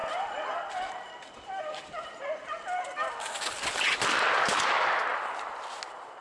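A pack of beagles baying as they run a rabbit, a string of wavering, yelping calls. About three seconds in, a loud rustling rush of noise swells up and fades over a couple of seconds.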